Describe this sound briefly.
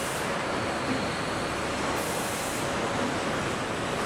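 Loud, steady industrial machinery noise in an automated warehouse.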